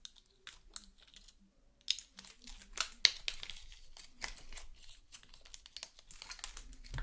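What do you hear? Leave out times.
Long artificial nails poking and stirring thick glittery slime in a small jar.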